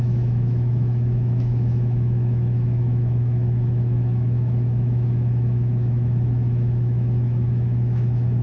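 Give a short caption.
A steady low hum with a faint hiss over it, unchanging throughout: background room noise. A few faint ticks are heard now and then.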